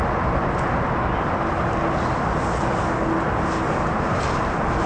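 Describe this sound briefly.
Steady, rushing wind noise on the microphone, gusting slightly up and down.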